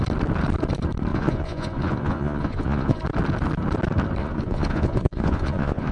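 Wind buffeting the microphone of a bicycle-mounted camera while riding, with constant small knocks and rattles from the road. The sound cuts out for an instant about four and a half seconds in.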